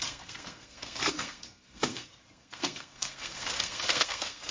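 A steel chain whip and broadsword being swung through a kung fu form: irregular rattles and swishes of the chain and blade, with stamps of feet on a carpeted floor. The sharpest stroke comes just over one and a half seconds in, and a quick cluster follows a second later.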